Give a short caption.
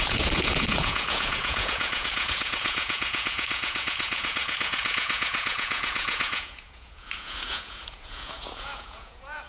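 Airsoft electric guns (AEGs) firing automatic bursts.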